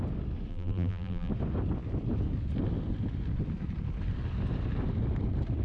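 Wind buffeting the microphone of a camera on a moving mountain bike, over the rolling noise of knobby tyres on a dirt and loose-rock trail, with frequent small rattles and knocks from the bike.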